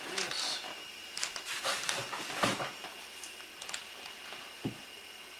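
Steady camcorder tape hiss with a faint steady tone, over which come scattered faint knocks and rustles as a toddler shifts on a plastic toddler slide, with a low knock about four and a half seconds in.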